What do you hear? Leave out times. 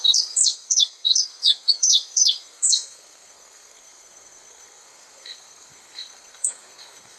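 Saffron finch singing.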